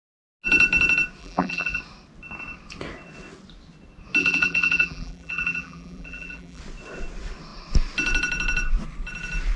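An alarm beeping faintly in short repeated bursts of one high tone, going on unanswered. A few soft knocks near the end.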